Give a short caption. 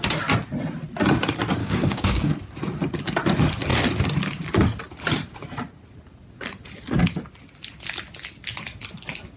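Packaging crinkling and rustling as it is handled, with many irregular small clicks and taps.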